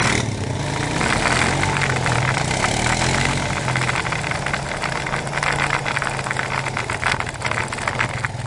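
ATV engines running at low speed over a rough dirt trail, with frequent short knocks and rattles from the jolting ride.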